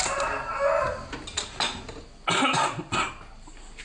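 Peeled cassava pieces being rinsed and handled in a plastic colander in a stainless-steel sink. There is a loud, short burst about two and a half seconds in.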